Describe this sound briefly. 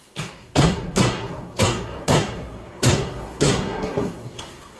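Irregular metal clunks and knocks, some with a short ring, as a radiator is handled and worked into place in the front end of an old pickup truck.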